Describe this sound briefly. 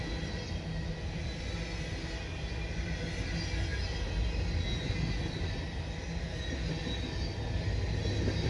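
CSX freight train of containers on flatcars rolling past close by: a steady rumble and clatter of wheels on the rails, with a thin high wheel squeal, over wind noise on the microphone.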